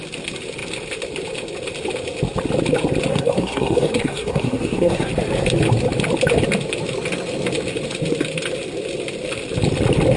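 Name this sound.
underwater water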